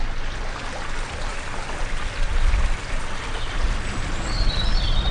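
Outdoor garden ambience: a steady rushing noise with wind rumbling and buffeting on the microphone, and a bird chirping briefly about four and a half seconds in.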